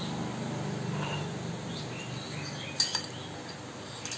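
A metal spoon clinks against a glass bowl and a steel mixer jar as mango pieces are scraped into the jar, with two sharp clinks about three seconds in and again a second later. Faint bird chirps sound in the background.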